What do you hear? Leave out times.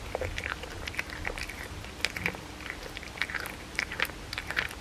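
A blue tortoiseshell cat chewing a boneless raw chicken thigh close to the microphone.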